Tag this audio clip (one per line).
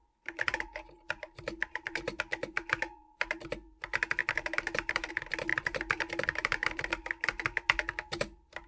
mechanical
type
keystroke